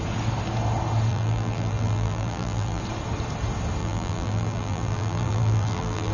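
Soft hoofbeats of a Missouri Fox Trotter mare fox-trotting on grass, faint under a steady low hum and a steady high hiss.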